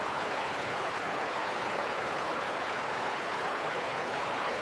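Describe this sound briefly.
Rain-swollen creek rushing down a rocky cascade: a loud, steady rush of whitewater.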